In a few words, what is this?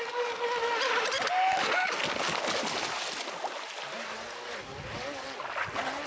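RC boat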